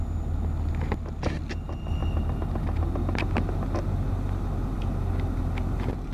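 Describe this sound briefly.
Heavy construction machinery's diesel engine running with a steady low drone while a crawler crane lifts a precast concrete panel.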